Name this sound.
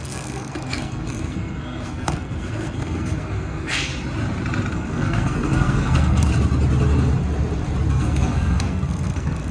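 vehicle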